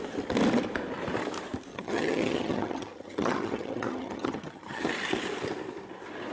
Sound effects > Objects / House appliances
250726 - Vacuum cleaner - Philips PowerPro 7000 series - Vacuum cleaner Rolling on tiled floor
7000, cleaner, Hypercardioid, MKE-600, MKE600, Powerpro, Sennheiser, Shotgun-mic, Tascam, Vacum, vacuum, vacuum-cleaner